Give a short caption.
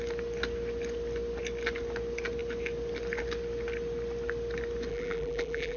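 A person chewing and biting a soft white-bread sandwich, with scattered wet mouth clicks and smacks. Under it runs a steady, faint, high hum.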